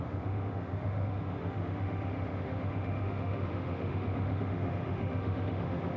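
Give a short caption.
A double-stack container freight train rolling past with a steady rumble and a few long, high whining tones.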